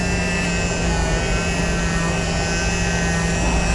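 Electric silicone face brush's vibration motor running with a steady, quiet hum.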